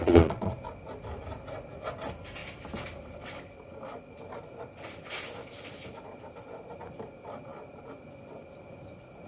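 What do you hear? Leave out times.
Irregular scratching and rubbing on cardboard as a kitten moves about inside a cardboard box.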